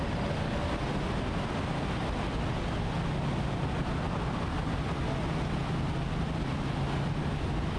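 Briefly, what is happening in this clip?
Steady rushing of the swollen, muddy Ruiru River pouring over rocks and a small fall.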